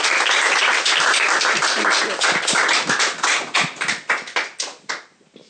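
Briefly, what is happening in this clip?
Audience applauding.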